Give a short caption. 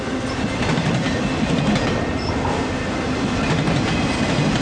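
Freight train of autorack cars rolling past at close range.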